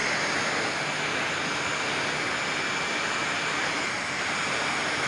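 Electric heat gun blowing hot air, a steady rushing with a faint high whine, heating stretched PPF tint film on a headlight lens so it tacks down.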